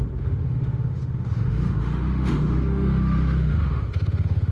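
A motor vehicle's engine running close up, its pitch rising a little and falling back around the middle.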